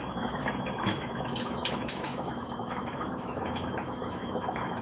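Pork belly pieces deep-frying in very hot fat for their second, crisping fry: a steady sizzle with a few sharp crackles.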